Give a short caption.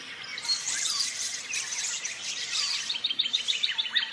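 A chorus of birds chirping and calling.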